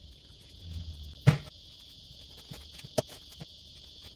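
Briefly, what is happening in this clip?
Raw pork butt being handled and turned on a plastic cutting board: scattered soft knocks and clicks.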